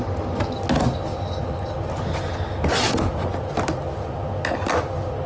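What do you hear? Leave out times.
A delivered parcel being unpacked by hand: a few separate sharp clicks and knocks of handling.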